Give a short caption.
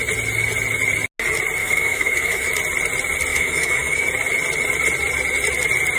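Pine Cone portable electric blender running steadily, its small motor giving a constant high-pitched whine while the blade churns fruit and liquid in the jar.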